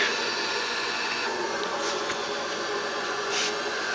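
Steady electrical hum made of several even tones, from the solar power system's equipment in the room, with a couple of faint brief rustles.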